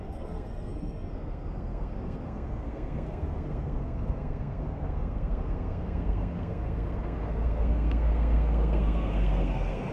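City street traffic, with a heavy vehicle's engine running close by; its low rumble grows louder in the last few seconds.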